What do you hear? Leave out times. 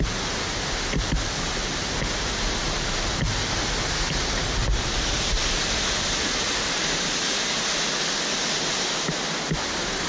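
Steady rushing of the São Jorge river's waterfall pouring into the sandstone canyon below, with a dozen or so short, scattered taps.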